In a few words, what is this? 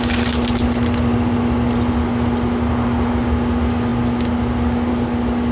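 plastic bag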